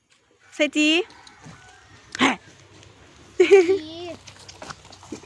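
Small dog barking a few times, short barks spaced a second or more apart, mixed with people's voices.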